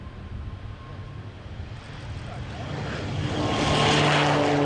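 Single-engine turboprop aircraft running on the ground: a steady low engine drone, then a propeller-and-turbine sound that swells from about two seconds in. It is loudest near the end, with its note falling slowly in pitch as an aircraft moves past.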